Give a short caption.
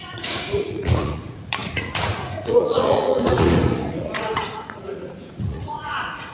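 Badminton rackets striking a shuttlecock, sharp pops at irregular intervals, with thuds of footfalls and voices of players in the hall.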